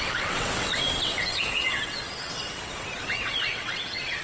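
Birds chirping and twittering: many quick, short calls from several birds, over a faint steady high hiss.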